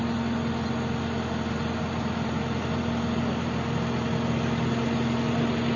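An engine idling steadily, a constant hum that cuts off suddenly near the end.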